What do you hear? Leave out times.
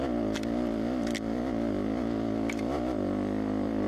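Dirt bike engine running and revving under load while riding over rough ground, with occasional knocks and clatter.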